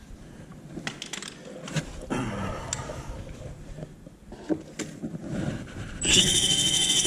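Tools clinking and clattering as they are handled, then a cordless drill with a spade bit runs for about a second near the end, a loud steady high whine that starts and stops abruptly.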